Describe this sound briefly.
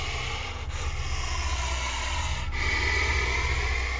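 Puff adder hissing.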